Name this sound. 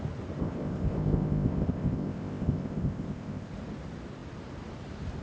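thunderstorm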